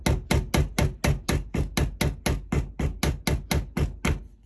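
Rubber mallet tapping a pin punch in quick, even strokes, about four a second, driving a barrel pin out through a wooden rifle stock. The tapping stops near the end.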